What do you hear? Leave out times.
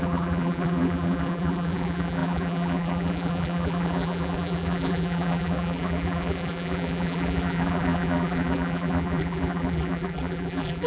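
Diesel engines of tanker semi-trucks running as they pass close by: a steady low drone throughout.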